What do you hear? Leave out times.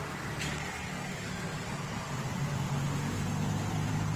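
Street traffic.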